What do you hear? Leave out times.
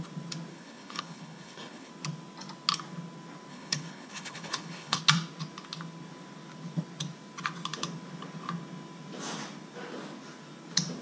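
Small scattered clicks and knocks of a screwdriver and trim parts being handled at the roof flap.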